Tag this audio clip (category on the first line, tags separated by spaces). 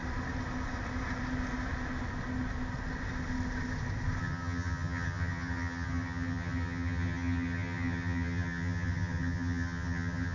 Soundscapes > Nature
data-to-sound Dendrophone soundscape nature modified-soundscape